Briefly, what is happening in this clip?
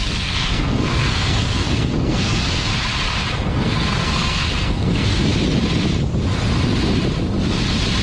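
Wind rushing over the camera microphone of a skier going downhill.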